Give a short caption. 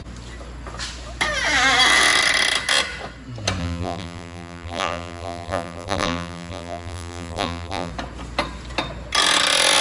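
A wrench being worked back and forth on the exhaust bolts of a catalytic converter, giving many short, irregular metallic clicks and ticks.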